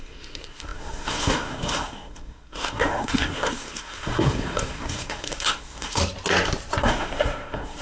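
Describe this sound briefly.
Handling noises: irregular rustling, crinkling and tearing with scattered sharp clicks and knocks.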